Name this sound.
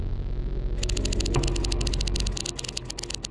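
mechanical clatter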